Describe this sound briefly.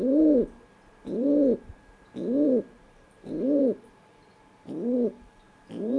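Recorded rock pigeon advertising coo.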